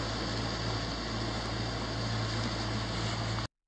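Steady low hum of a boat's motor running, with an even rushing noise over it; it stops abruptly near the end.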